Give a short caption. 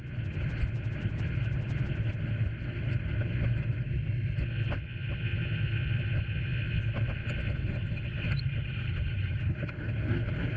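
Steady loud rumble of wind and tyre-on-tarmac vibration picked up by a bicycle-mounted camera while riding along a paved path.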